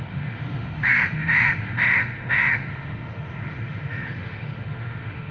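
A bird calling four times in a row, the calls about half a second apart, with a couple of fainter calls and faint high chirps later, over a steady low hum.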